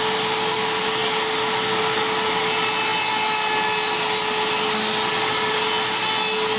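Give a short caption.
Router fitted with a roundover bit running steadily, a constant even hum with one held tone, while easing over the edges of a pine handle.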